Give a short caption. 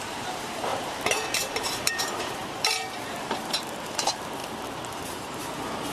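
Roti frying in oil on a flat griddle with a steady sizzle.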